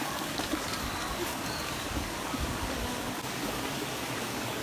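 A hooked fish splashing at the water's surface as it is brought to a landing net, a few faint splashes over a steady rushing hiss.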